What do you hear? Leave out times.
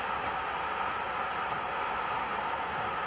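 Sliding tarpaulin roof of a curtainside truck trailer rolling along its side rails.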